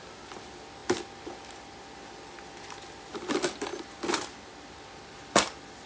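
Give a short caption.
Scattered clicks and knocks of a hard plastic storage box with an orange snap-on lid being opened and its contents, small food colouring bottles, handled.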